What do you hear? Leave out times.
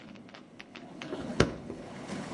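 Fireworks display: aerial shells bursting with sharp bangs.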